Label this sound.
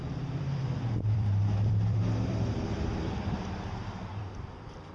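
vehicle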